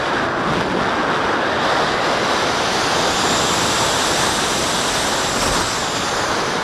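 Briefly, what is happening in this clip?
Model glider's nose motor and propeller running with a steady hum that drops slightly in pitch.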